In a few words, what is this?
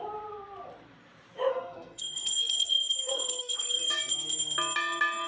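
hand bell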